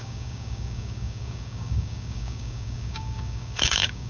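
Wooden Victor snap mouse trap going off near the end: one sharp snap with a brief clatter, its bar stopped by a Nerf foam dart wedged in the trap.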